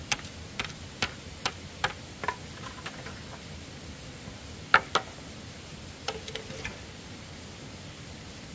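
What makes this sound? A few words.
machete chopping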